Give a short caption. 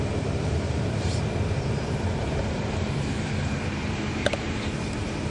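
2012 NABI 40-SFW transit bus with a Cummins ISL9 diesel engine, running steadily as the bus drives.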